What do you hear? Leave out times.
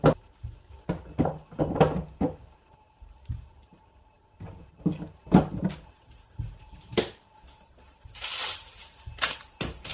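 Household handling noises: scattered knocks and clicks of objects being moved and set down.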